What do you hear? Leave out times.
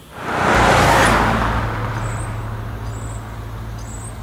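A vehicle passing on the street.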